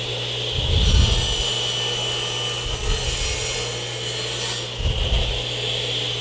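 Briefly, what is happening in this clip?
Table saw running steadily with its blade tilted, bevelling the edges of a clamped octagonal wooden blank.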